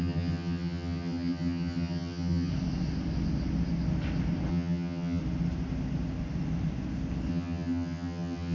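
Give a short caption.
Steady low mechanical rumble with a constant low hum throughout, and a few faint clicks.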